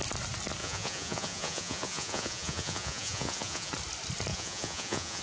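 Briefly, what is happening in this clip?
Steady rain falling on forest foliage: an even hiss of rain dense with the ticks of individual drops striking wet leaves.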